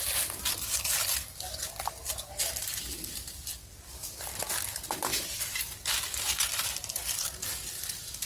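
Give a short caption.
Crackling and rustling of dry leaves and twigs.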